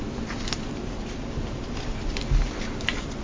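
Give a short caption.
A Blue Force Gear Vickers sling being adjusted by hand: nylon webbing rasps and rustles as it slides through the plastic adjuster buckle. Scattered clicks and knocks run through it.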